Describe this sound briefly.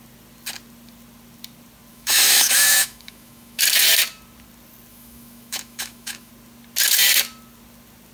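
Minolta 7000 AF 35mm SLR working: three short bursts of camera mechanism noise, the shutter firing and the built-in motor winding the film on to the next frame, with faint button clicks in between.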